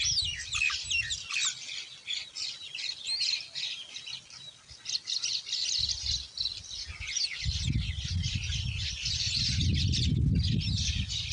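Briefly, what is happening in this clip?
Small birds chirping and twittering continuously.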